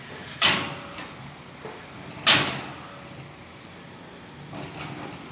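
Two loud metal clanks about two seconds apart, each with a short ring, as heavy steel LPG cylinders are knocked and set down on a delivery truck's bed.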